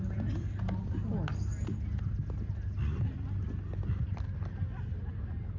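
A horse's hooves striking the sand footing of a show arena in an irregular run of soft thuds and clicks as it moves across the ring, with voices in the background.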